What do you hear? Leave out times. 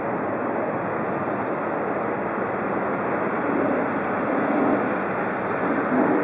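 Agusta A109 Power twin-turbine helicopter running up on the pad: a high turbine whine climbs steadily in pitch while the overall engine and rotor sound grows slowly louder.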